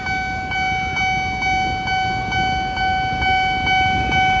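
Railway level-crossing warning bell sounding continuously: one steady ringing tone with a beat about twice a second. It signals that the barriers are down and another train is approaching.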